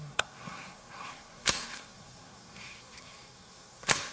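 Gunshots: four sharp reports at uneven intervals, the second one fainter, with a brief low hum just after the first.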